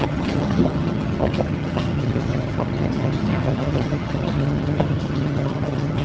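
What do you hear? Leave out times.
Light clicks and scrapes of a metal mesh radiator cover being handled and positioned over a motorcycle radiator, over a steady low hum.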